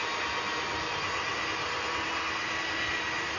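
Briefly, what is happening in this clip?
Electric drill drilling out steel rivets in a PC case's drive-bay frame, with a steady whine.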